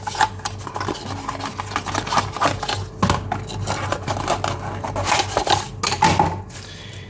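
Paperboard product box being opened by hand: the inner box sliding in its sleeve and the flaps scraping, rustling and clicking in quick, irregular handling noises, with the loudest knocks about five and six seconds in.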